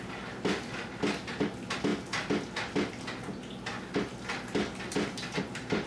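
A utensil stirring in a Teflon-coated pan, knocking and scraping against it in quick regular strokes about two a second.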